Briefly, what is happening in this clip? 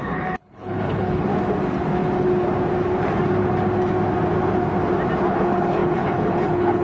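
Claas Jaguar 970 self-propelled forage harvester running under load while chopping maize, a steady whine over its engine, with a tractor running alongside.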